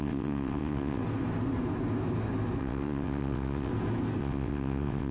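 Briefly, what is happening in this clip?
Cockpit noise inside a flying A-10 Thunderbolt II: its twin turbofan engines and the airflow over the canopy make a steady, loud low drone with a steady hum, unchanging throughout the maneuvers.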